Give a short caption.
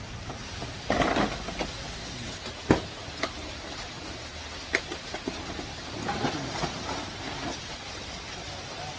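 Scattered metal knocks and clicks from handling tools and a stainless steel tank at a workbench.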